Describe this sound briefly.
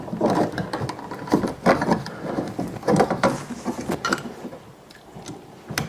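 Irregular clicks, rattles and scraping of plastic and metal as a duplex wall outlet, wires folded behind it, is pushed into its electrical box and its mounting screws are started by hand.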